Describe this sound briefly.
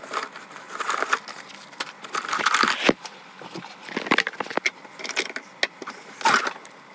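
Handling noise close to the microphone: irregular small clicks, taps and short rustles, like items being picked up and set down and hair or clothing brushing the microphone.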